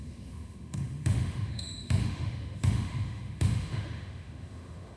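Basketball being dribbled on the court floor: five bounces between about one and four seconds in, the last three evenly spaced, each with a short ring after it. There is a brief high squeak just before two seconds in.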